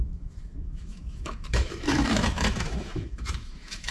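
Crinkling, scratchy rustle of a vinyl decal's backing and painter's tape being peeled and handled, loudest in the middle, with a few light clicks and ticks.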